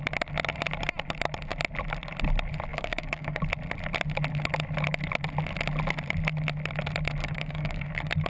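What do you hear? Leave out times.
Storm wind, rain and spray buffeting the camera, with water rushing past the hulls of a tandem outrigger kayak, over a steady low engine hum.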